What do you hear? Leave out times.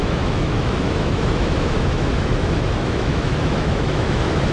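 Ocean surf: large waves breaking, a steady, unbroken rush of water.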